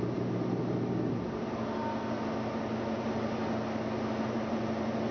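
Blanchard 26HD-48 rotary surface grinder running, its spindle and table drives giving a loud, steady machine hum. About a second in, the hum changes and a new steady tone takes over.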